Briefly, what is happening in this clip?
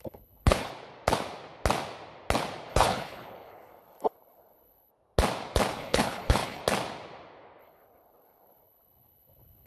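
A single short beep from a shot timer starts the string.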